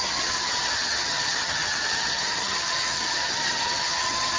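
GEPRC Cinelog cinewhoop FPV drone in flight: its motors and ducted propellers make a loud, steady whine over a hissing buzz, the pitch wavering only slightly.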